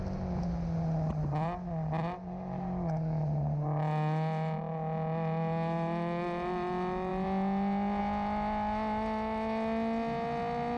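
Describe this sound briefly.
Subaru BRZ race car's 2.0-litre flat-four engine, with an aftermarket header and Invidia single-exit catback, heard from inside the cabin under full throttle.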